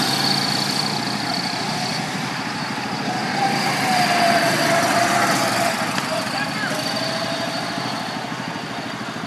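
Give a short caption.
Go-kart engines running on the track, their pitch rising and falling with the throttle.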